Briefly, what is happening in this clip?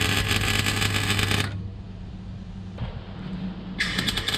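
Electric arc welder tack-welding a car's rear exhaust silencer: two bursts of crackling arc.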